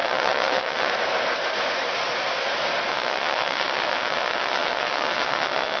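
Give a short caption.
Model electric trains running on metal track: a steady whirring rumble of their motors and wheels on the rails.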